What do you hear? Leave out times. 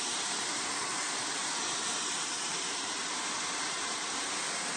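Handheld hair dryer running steadily, blowing hot air onto hair being styled with a round brush; the rush of air swells and dips slightly as the dryer is moved around.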